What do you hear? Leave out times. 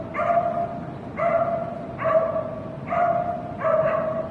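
Icelandic sheepdog barking.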